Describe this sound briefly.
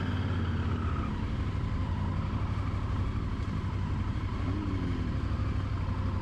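A motorcycle engine runs steadily at road speed, heard from the rider's own bike.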